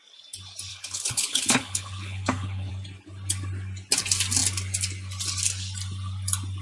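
A person chewing a crunchy Cadbury Shortcake biscuit close to the microphone, with scattered small crunches and mouth clicks over a steady low hum.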